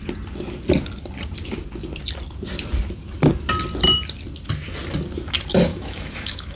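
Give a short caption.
Eating spaghetti: chewing and slurping of noodles, with scattered clicks of forks against the plate.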